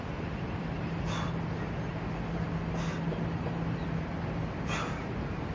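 Steady low rumble with a constant low hum, and three short breaths, about one every two seconds, from a man doing bench pike presses, one breath per rep.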